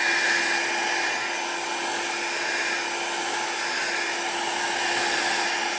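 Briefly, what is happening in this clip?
A Revlon 500-watt styling-brush hair dryer runs continuously, blowing air to push wet alcohol ink across plastic. It is a steady rush of air with a low hum and a faint high whine, swelling a little louder now and then.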